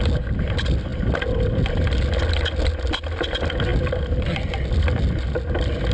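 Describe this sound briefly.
Mountain bike riding over bare rock slab, rattling with frequent sharp clicks and knocks over a steady low rumble.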